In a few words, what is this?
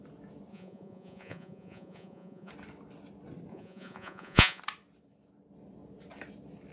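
cap gun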